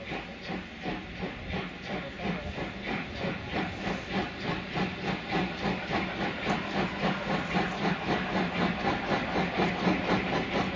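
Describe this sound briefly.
Class 78 steam tank locomotive 78 468 working under steam.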